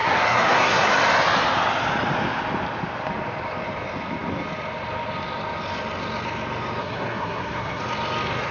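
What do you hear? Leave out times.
Diesel locomotive air horn sounding as the CSX GE ES44AH locomotives approach.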